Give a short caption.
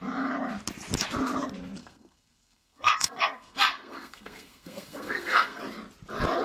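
Seven-week-old miniature poodle puppies growling and yapping as they play-fight, in short repeated calls with scattered clicks and knocks.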